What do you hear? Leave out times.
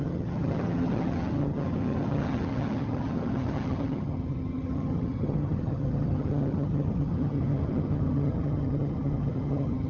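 Honda CBR600RR's inline-four engine running at steady cruising revs, with wind rushing over the microphone.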